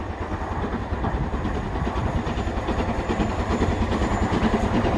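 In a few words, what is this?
steam train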